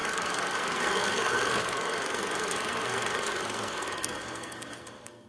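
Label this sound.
engine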